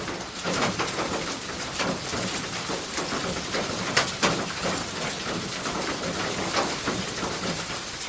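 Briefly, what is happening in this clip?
Steady rain on a corrugated tin roof, with irregular sharp drop hits on the metal, and a bird calling through it.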